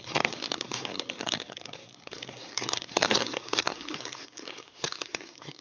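A crisp plastic snack packet crinkling as it is handled, in irregular bursts of crackling that start just after the beginning and die away near the end.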